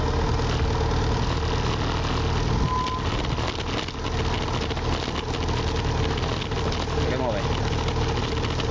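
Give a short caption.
Motorcycle engine running steadily at low revs while the bike creeps over loose, rocky dirt, with crackling noise over it.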